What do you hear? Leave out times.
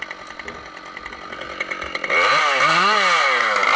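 Husqvarna two-stroke chainsaw idling.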